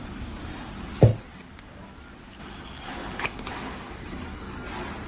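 Tarot cards being handled: a deck shuffled and spread, with a card drawn and laid down, soft rustling and faint card clicks. One sharp, dull thump about a second in.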